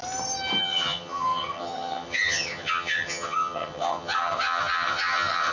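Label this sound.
voice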